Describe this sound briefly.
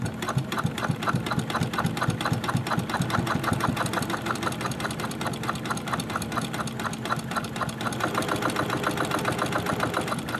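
Brother PQ1500S straight-stitch sewing machine running fast.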